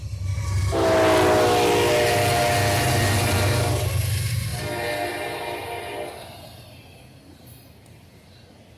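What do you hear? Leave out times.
Double-stack intermodal freight train rolling past close by, its wheels rumbling and clattering over the rails.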